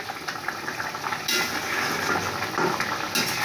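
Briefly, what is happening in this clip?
Coconut-milk curry gravy simmering with a steady hiss in a metal karahi, while a spatula stirs and scrapes with frequent clicks against the pan and shrimp koftas are slid in from a plate.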